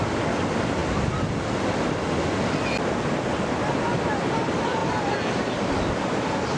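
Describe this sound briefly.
Ocean surf breaking close by: a steady, even rush of waves and whitewater.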